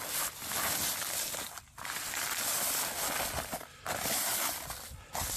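An 80-pound paper sack of dry concrete mix, already split open, being flipped over and emptied onto crushed gravel. The paper scrapes and rustles over the stones while the dry mix pours out, in several noisy bursts.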